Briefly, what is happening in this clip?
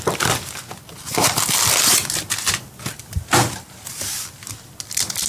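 Trading-card hobby box and its packaging torn open, with the crinkling of card packs being handled.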